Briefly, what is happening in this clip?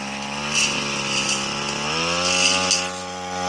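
Backpack brush cutter's small petrol engine running at high revs while cutting grass.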